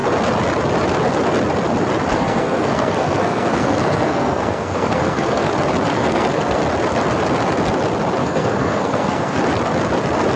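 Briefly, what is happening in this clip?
Wind rushing over a phone microphone on a moving motorcycle.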